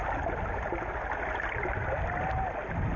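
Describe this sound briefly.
Underwater sound of the sea heard through a GoPro's waterproof housing while snorkeling: a steady, muffled rushing and gurgling of water.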